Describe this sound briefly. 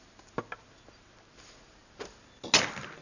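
A gold bangle dropping onto a stone floor.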